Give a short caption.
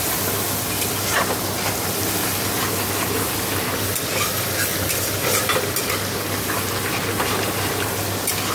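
Spice paste of ground onion, chilli and tomato frying and sizzling in oil in a kadai, being worked (bhuna) with a spatula. The spatula scrapes and taps against the pan now and then over a steady sizzle.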